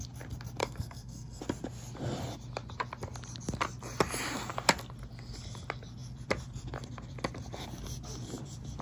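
Dog working a plastic puzzle feeder with its nose and tongue, pushing the sliding lids: irregular plastic clicks and scraping, with a few snuffling breaths.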